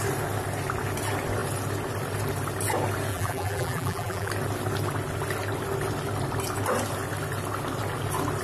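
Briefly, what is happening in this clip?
Chicken curry bubbling in its own juices in an aluminium pot while a metal spatula stirs it. A few sharp knocks come as the spatula hits the pot.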